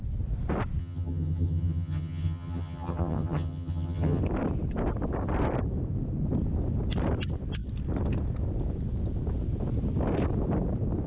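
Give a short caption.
Wind buffeting the microphone.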